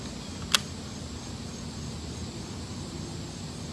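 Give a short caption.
Handling noise on a fishing kayak.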